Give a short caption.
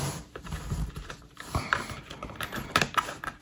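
Stiff cardboard game pieces being slotted together by hand: small irregular taps, clicks and scrapes as a divider is pushed into the slots of a cardboard tray.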